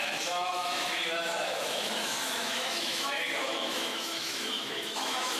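Indistinct talking from people nearby, in short stretches, over a steady background noise.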